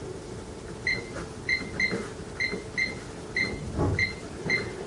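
Sam4S NR-510F cash register's keypad beeping once for each key press as a product name is keyed in: about eight short high beeps at an uneven typing pace, with soft key taps underneath.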